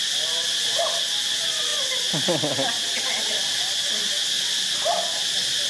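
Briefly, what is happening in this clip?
A steady high-pitched insect drone, crickets or cicadas.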